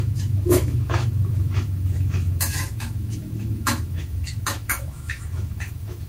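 A metal spoon clicking and scraping against a stainless-steel bowl of rice in water, in irregular light clicks, over a low steady hum.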